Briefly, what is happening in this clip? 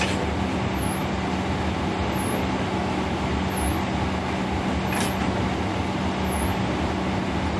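Steady rushing noise of a commercial kitchen exhaust hood and gas range with a constant low hum, and a few faint clicks of a metal ladle against the frying pan during stirring.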